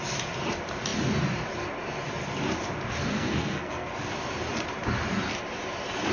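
Pencil sketching on a large sheet of paper, a soft scratchy rubbing that comes in a series of strokes about once a second.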